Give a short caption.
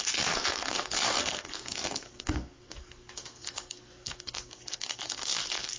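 A baseball card pack's wrapper being torn open and crinkled by hand: a run of crackling.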